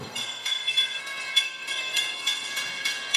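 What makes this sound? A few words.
crossing bell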